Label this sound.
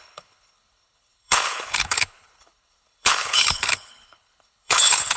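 rifle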